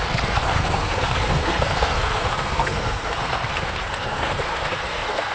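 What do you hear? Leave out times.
Steady rush of running, splashing water, as from a pool's water features spilling.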